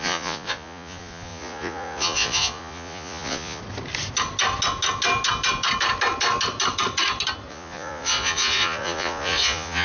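Ratchet wrench clicking in quick runs, about five clicks a second, as the new alternator's mounting bolts are tightened; the longest run comes in the middle, with shorter runs before and after.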